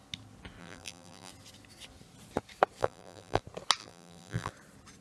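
Sharp plastic clicks from handling a Hypergear wireless earbud charging case, a quick run of about eight in the second half, as its latch-fastened lid is worked.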